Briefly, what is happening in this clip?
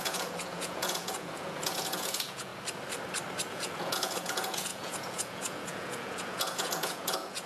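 Rapid, continuous mechanical clattering, like a small machine running, with many quick clicks close together throughout.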